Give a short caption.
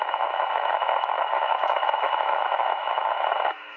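Kenwood TR-7500 2 m FM transceiver's speaker playing a steady rush of noise from the repeater channel with no voice on it.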